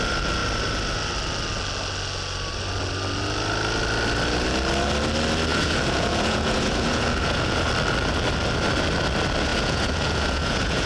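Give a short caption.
Heavy wind buffeting on a vehicle-mounted camera during a fast downhill run.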